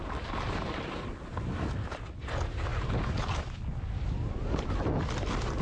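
Skis scraping and chattering over snow while wind buffets the skier's body-mounted camera microphone, a heavy rumble with short rough scrapes through it.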